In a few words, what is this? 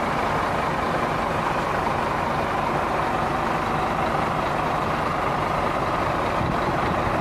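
truck engine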